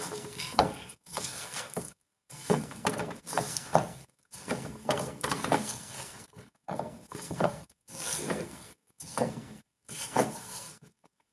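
Silicone spatula stirring and scraping a dry, grainy flour-and-nut mixture around a metal frying pan, in about nine rough strokes roughly a second apart.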